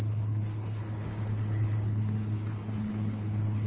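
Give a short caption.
BAe Jetstream 32's Garrett TPE331 turboprop engines and propellers at takeoff power, heard from inside the cabin beside the engine: a loud, steady drone with a deep propeller hum, through the takeoff roll and lift-off.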